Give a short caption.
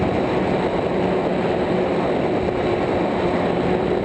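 Propeller engine of a small aircraft running steadily in flight, mixed with the rush of air over a wing-mounted camera.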